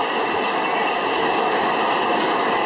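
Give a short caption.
300 hp Miller Improved stationary gas engine running steadily: a continuous mechanical clatter with an even run of sharp clicks over it.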